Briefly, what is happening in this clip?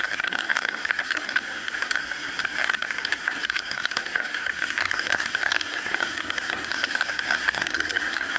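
Heavy rain falling on a wet road, a dense steady crackle of drops striking close by, with traffic going past on the wet street.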